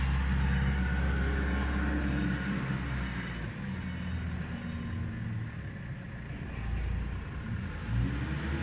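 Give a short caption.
Steady, engine-like machinery noise with a strong low drone.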